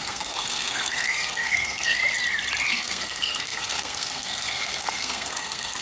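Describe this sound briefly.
Water trickling and splashing steadily into a garden fish pond.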